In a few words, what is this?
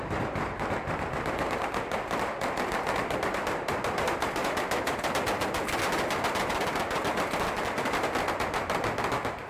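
firecrackers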